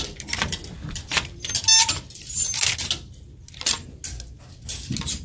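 Plastic clothes hangers clicking and scraping along a metal clothing rack as garments are pushed aside one after another, in short irregular strokes. A brief high squeak about one and a half seconds in and a sharp click near the end stand out.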